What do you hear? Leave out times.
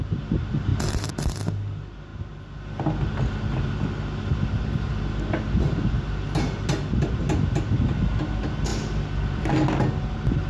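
Stick (shielded metal arc) welding on steel grating bars.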